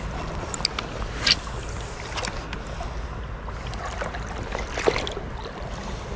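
Shallow creek water lapping and splashing around a wading angler's legs, with a few small sharp splashes over a low steady rumble.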